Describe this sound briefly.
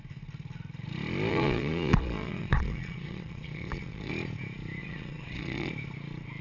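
Small stunt motorcycle's engine running and revving up and down.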